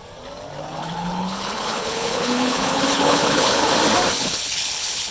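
Homemade ammo-box jet drive with a Scorpion 4525-520 brushless motor on 12S spinning up under water: a whine rising in pitch over a loud rush of water blasting from the nozzle. Motor and spray cut out suddenly about four seconds in, which the owner puts down to a radio signal loss.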